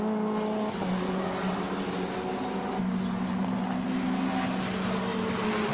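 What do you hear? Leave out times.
Mitjet 2.0 race cars' Renault 2.0-litre four-cylinder engines at racing speed. The engine note rises and falls again and again as the cars accelerate, shift gears and brake through the corners.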